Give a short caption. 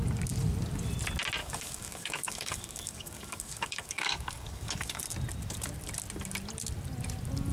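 A cast net being shaken out over a slatted bamboo boat deck: irregular sharp clatters and clicks of the net's sinker weights and small fish dropping onto the slats.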